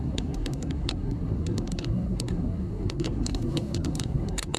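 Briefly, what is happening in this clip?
Inside the cabin of a moving car.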